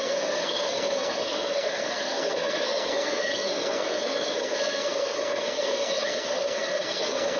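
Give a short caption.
Steel wheels of an oil train's tank cars rolling past on the rail, a steady rolling noise with a continuous squealing tone from the wheels that holds level throughout.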